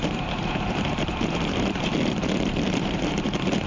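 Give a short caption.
Steady wind rush on a GoPro action camera's microphone while riding a road bike, mixed with the bike's rolling noise.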